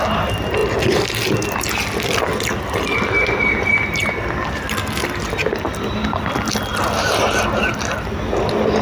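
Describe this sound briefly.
Wet chewing and mouth smacks as instant noodles are eaten by hand, with irregular light clicks from fingers picking at the plate.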